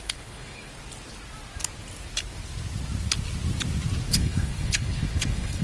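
Chewing grilled sausage with sharp, irregular mouth smacks. About three seconds in, a low rumble rises as the sausages are handled on a leaf in a basket.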